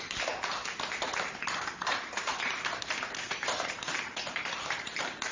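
A group of children clapping their hands, a dense run of quick, uneven claps.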